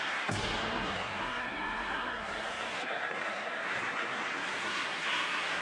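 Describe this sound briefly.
Ice hockey game in an indoor rink: a steady hiss of skates on ice and play.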